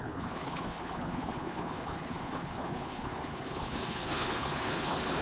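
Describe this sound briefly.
Radiator separating machine (O-Jung RW 828) running, its rollers stripping aluminum fins off the copper tubes of air-conditioner radiators: a loud, steady mechanical clatter.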